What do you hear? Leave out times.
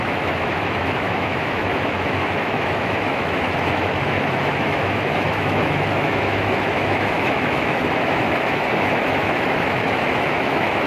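Heavy rain pouring down, a steady, unbroken hiss of water splashing on wet pavement and the shelter roof overhead.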